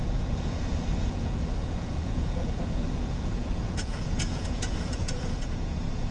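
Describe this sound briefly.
Steady rush of airflow and engine noise inside a Boeing 737-800 flight deck in flight on approach, strongest in the low rumble.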